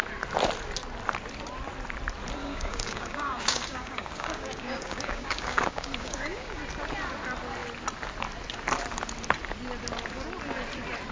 we are actually sharing mic and headphone while walking together with a little girl